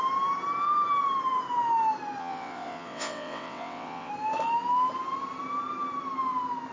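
Fire engine siren wailing, its pitch rising slowly and falling again about once every five seconds, with a steady low hum underneath.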